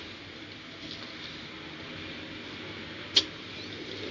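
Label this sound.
background noise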